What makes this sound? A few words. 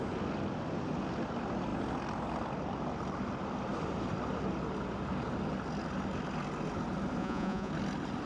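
diesel locomotive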